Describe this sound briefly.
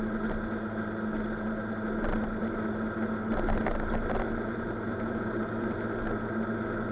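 Scooter engine running steadily at highway cruising speed, a constant hum that holds one pitch, with wind and road noise and a few brief knocks from bumps in the road.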